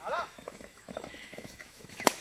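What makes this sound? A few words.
whip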